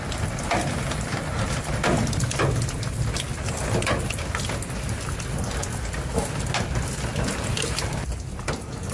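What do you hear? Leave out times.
Steady rain falling, with scattered sharp clicks and taps from pliers and wires being worked at a plastic electrical box.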